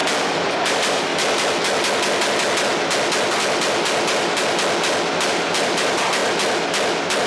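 Rapid gunfire from a short-barrelled AR-style rifle: a fast, unbroken string of shots at about four a second.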